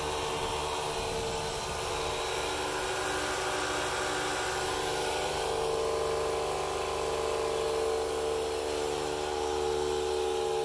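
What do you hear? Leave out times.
Cordless tyre inflator pumps running steadily while filling a tyre.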